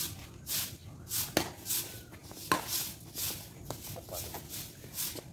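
Two sharp badminton racket strikes on a shuttlecock, a little over a second apart. Behind them runs a faint hissing pulse, about two a second.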